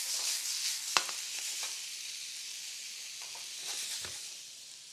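Red bell pepper and red onion sizzling in a sauté pan, the sizzle slowly growing quieter. A single sharp clink sounds about a second in.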